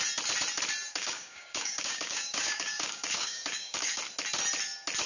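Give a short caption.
Rapid strings of pistol shots with steel targets clanging and ringing as they are hit, broken by short pauses.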